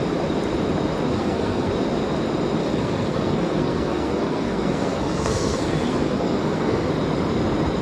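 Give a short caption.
Steady rushing of a mountain stream.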